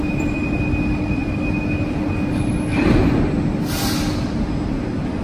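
CAF metro train standing at the platform with a steady hum and a high tone, its doors closing with a thud about two and a half seconds in, followed by a short hiss a second later.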